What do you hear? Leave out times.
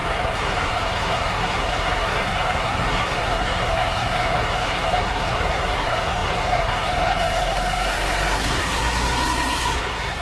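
Loncin G420 14-horsepower single-cylinder petrol engine of a pressure washer, running under auto throttle control.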